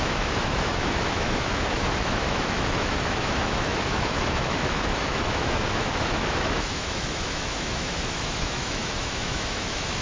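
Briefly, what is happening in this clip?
Amplified electrical noise of an old East German silicon 'Miniplast' transistor biased at a tiny base current: a steady rushing hiss with irregular popcorn (random telegraph) noise, its level jumping at random between states.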